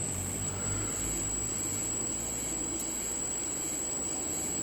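Wind buffeting the microphone: an uneven low rumble over a steady hiss, with a thin, high steady whine above it.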